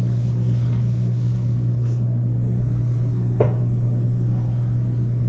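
Room tone: a steady low hum, with one short click about three and a half seconds in.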